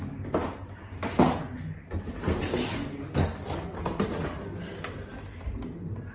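Paperboard firecracker boxes being handled in a cardboard carton: a series of knocks, scrapes and rustles as boxes are lifted out and set down, the sharpest knock about a second in.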